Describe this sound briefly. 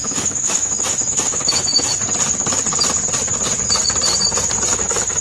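Steady high insect chirring, over faint irregular clicking and rattling from a bull-driven iron gear and drive shaft turning a fodder-cutting machine.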